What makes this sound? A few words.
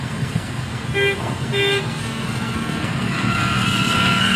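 car horn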